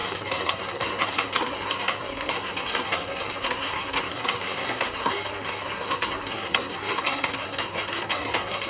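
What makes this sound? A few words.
lathe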